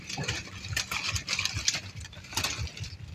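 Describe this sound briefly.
Dry grass and leaves rustling and snapping with scattered light clicks as hands push through dense undergrowth.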